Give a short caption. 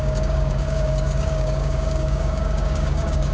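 Old grain truck's engine running, heard from inside its cab, with the truck heavily loaded with soybeans.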